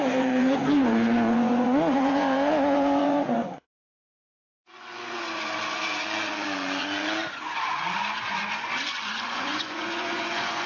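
Sports car engines revving hard while drifting, with tyre squeal. The sound cuts out to silence for about a second just before the middle, then another car's engine revs up again, rising in pitch several times.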